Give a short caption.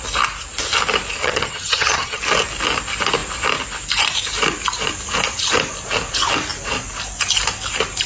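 Frosty shaved ice being bitten and chewed, a dense, continuous run of crisp cracks and crunches.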